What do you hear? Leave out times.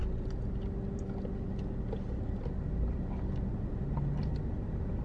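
Steady low hum of a car running while parked, heard from inside the cabin, with faint small clicks and sips as a soft drink is drawn through a straw.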